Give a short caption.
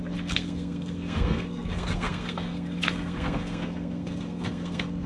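Boat's outboard motors idling with a steady low hum, over water splashing and sloshing against the hull.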